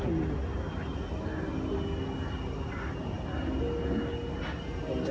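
Indistinct voices of people talking over a steady low rumble of outdoor background noise.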